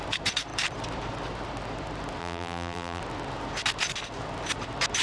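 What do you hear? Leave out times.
Several sharp metallic clinks and knocks of tools and parts being handled at a truck's front wheel hub, in two short clusters.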